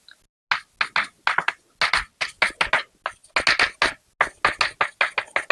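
Chalk tapping and scraping on a blackboard while an equation is written, sped up: a faint, quick, irregular run of short taps, about three to five a second.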